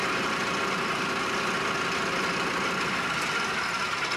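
Mahindra 8560 tractor's diesel engine running steadily at raised revs with a steady whine, the loader hydraulics held against the relief valve for a pressure reading. The sound eases off near the end.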